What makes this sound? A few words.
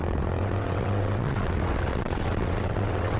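motorcycle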